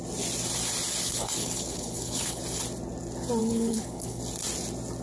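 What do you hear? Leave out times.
Thin plastic produce bags crinkling and rustling in short, irregular bursts as bunches of fresh cilantro are pulled out of them.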